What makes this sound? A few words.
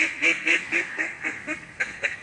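duck call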